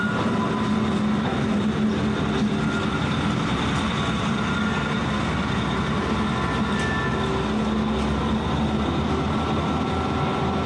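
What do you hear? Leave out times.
Freight train of hopper wagons rolling slowly over street-level track, with thin high wheel squeals coming and going.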